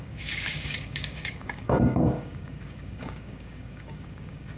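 A carrot twisted through a handheld plastic cone spiralizer, its blade shaving the carrot into thin strands with a crisp, scratchy rasp for about a second. About two seconds in come a couple of louder knocks as the spiralizer and carrot are handled.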